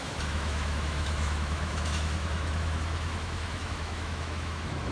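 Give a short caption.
Steady rain falling, with rolling thunder rumbling underneath.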